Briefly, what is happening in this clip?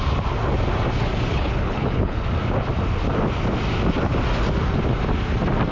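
Steady wind buffeting on the microphone of a riding motorcycle's GoPro, with the motorcycle's engine and road noise running beneath it.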